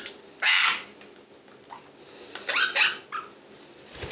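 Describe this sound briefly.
Parrot chicks (young monk parakeets and conures) squawking: short, harsh calls repeated at uneven intervals, often two or three in quick succession.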